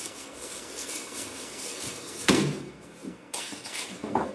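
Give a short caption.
Polystyrene foam packing and plastic wrap being handled while an oven toaster grill is unpacked: steady rustling.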